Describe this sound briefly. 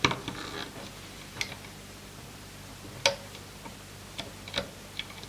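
Light, irregular clicks and taps of a metal loom hook against the plastic pegs of a Rainbow Loom as rubber bands are lifted and looped over.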